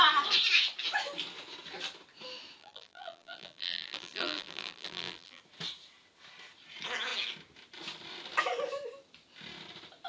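Small dog making short play growls and breathy grunts in irregular bursts while mouthing a person's hand.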